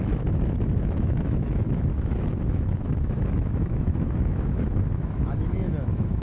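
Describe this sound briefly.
Motorcycle running on the move, its engine under strong wind noise buffeting the microphone.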